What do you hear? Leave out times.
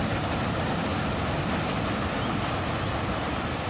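Steady rush of surf washing among shoreline boulders, with wind noise on the microphone.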